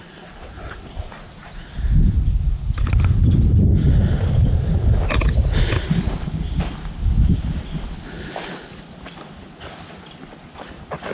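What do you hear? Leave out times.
Footsteps of a person walking over dry grass and dirt, a run of short irregular crunches. Stretches of low rumbling noise sit on the microphone.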